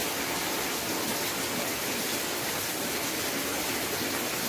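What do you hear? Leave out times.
Steady rain falling: a continuous, even hiss with a couple of faint drop ticks.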